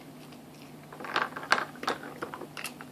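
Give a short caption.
Shiba Inu crunching and chewing a senbei rice cracker, the hard cracker cracking in irregular sharp crunches.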